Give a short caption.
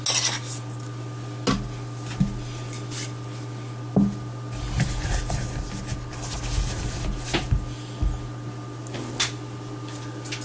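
Small hard objects being handled and set down: scattered clicks and knocks.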